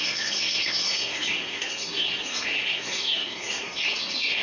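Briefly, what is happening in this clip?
Many songbirds singing at once: a dense spring chorus of overlapping chirps, quick whistles and short trills.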